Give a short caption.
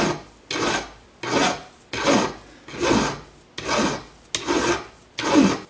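Flat hand file worked back and forth across a small metal rod clamped in a bench vise.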